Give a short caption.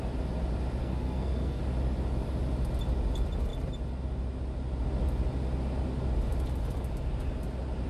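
Engine and road noise of a 1-ton refrigerated box truck cruising, heard steadily from inside the cab.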